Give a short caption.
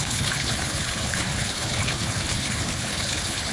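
Water jets from a revolving peacock-tail fountain nozzle spraying up and splashing down into the pool, a steady hiss of falling spray.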